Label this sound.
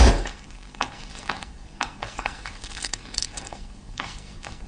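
thud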